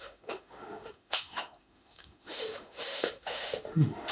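Close-miked mouth sounds of a person eating pork curry with rice by hand: wet chewing in a string of short bursts, with one sharp click a little over a second in and a short low hum near the end.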